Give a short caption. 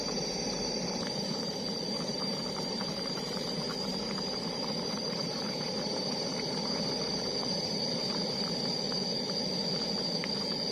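Portable gas camping stove burner hissing steadily under a simmering pot of soup, with a few light clicks from a wooden spatula on the aluminium pot.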